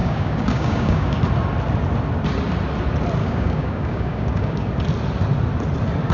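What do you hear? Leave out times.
Volleyballs being hit and bouncing off a hard court floor, sharp slaps and thuds at irregular intervals from several balls in play at once during warm-up. Players' indistinct calls and chatter underneath, echoing in a large sports hall.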